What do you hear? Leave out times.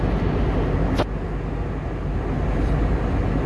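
Steady engine and air noise inside an airliner's cabin in flight, with a few faint clicks.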